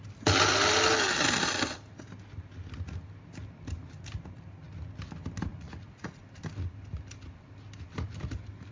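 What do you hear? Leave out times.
De'Longhi KG49 blade coffee grinder running in three pulses.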